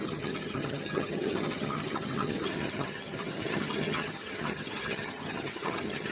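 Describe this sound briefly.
Coin-counting kiosk running, a steady dense rattle and clinking of loose coins feeding through its counter.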